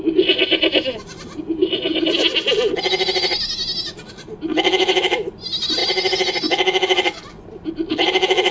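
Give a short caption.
Goat and ibex bleats strung together as a creature's calls: a long series of short, wavering bleats, one after another with brief gaps.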